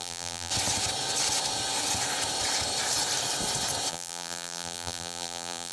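Vacuum running through a hose and crevice tool drawn along car floor carpet: a steady hiss with an even whine, and irregular soft knocks as the tool works the floor by the seat rails.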